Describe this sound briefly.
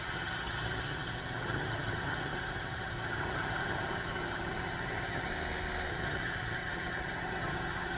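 Align T-Rex 500 electric radio-controlled helicopter hovering: a steady rotor buzz with a high motor whine, its pitch creeping slowly upward.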